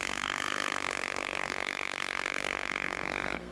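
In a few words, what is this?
ATV engine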